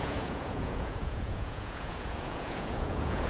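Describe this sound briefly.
Small sea waves breaking and washing around the shoreline.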